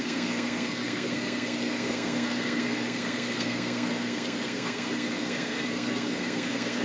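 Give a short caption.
Aquarium pump running with a steady low hum over the constant rush of circulating water.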